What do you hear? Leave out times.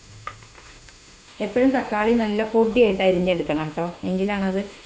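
Wooden spatula stirring and scraping chopped onion and tomato around a non-stick frying pan, over the sizzle of the vegetables frying in butter.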